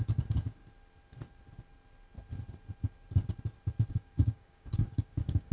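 Computer keyboard typing: irregular runs of soft, muffled key thumps with short pauses between them, over a faint steady electrical hum.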